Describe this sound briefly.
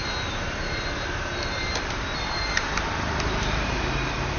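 Road traffic: a steady low rumble of engines and road noise, with a few faint clicks.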